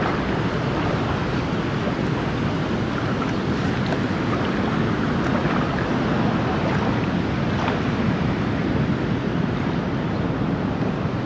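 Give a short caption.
Steady wind buffeting the microphone over open river water, with water lapping and sloshing around the legs of people wading.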